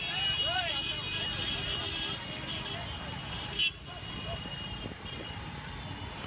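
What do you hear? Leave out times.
Vehicle horns blaring in long steady blasts over a low rumble of street traffic.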